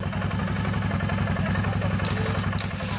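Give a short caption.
Arctic Cat ATV engine running under throttle while the quad is stuck in deep water and mud, its wheels spinning and churning the water as it tries to drive out.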